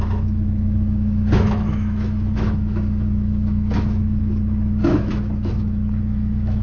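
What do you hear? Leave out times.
Pickup truck engine idling steadily, with scattered knocks and clanks as a heavy metal filing cabinet is shifted and lifted into the truck bed.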